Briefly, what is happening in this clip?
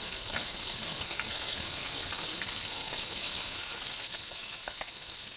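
Bolognese sauce sizzling in a wok.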